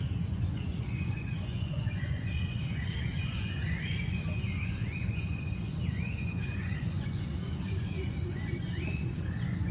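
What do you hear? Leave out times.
Outdoor ambience: insects drone steadily in high, even tones, with many short high chirps scattered throughout over a steady low rumble.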